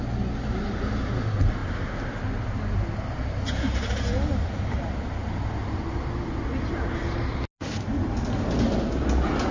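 Road traffic and nearby vehicles running, a steady low rumble, with one sharp thump a little under two seconds in. The sound cuts out completely for a moment about eight seconds in.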